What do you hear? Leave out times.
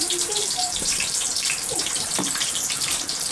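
A steady rush of water with splashing in a plastic bowl as fried besan bhallay are soaked in water and pressed by hand.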